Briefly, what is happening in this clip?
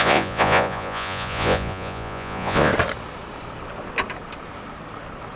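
A landed paddlefish being pulled aboard a boat: a handful of sharp splashes and knocks as the lively fish thrashes at the side. A steady low hum runs underneath.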